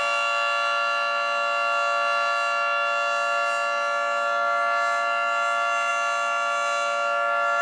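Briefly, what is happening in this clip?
Federal Signal 3T22 three-tone outdoor warning siren sounding a steady alert for its monthly test: a loud, sustained chord held at constant pitch throughout.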